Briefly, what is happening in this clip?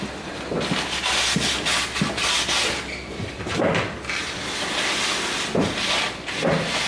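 A cloth rag rubbed in quick, uneven strokes over the face of a new brake rotor, wiping it clean with solvent.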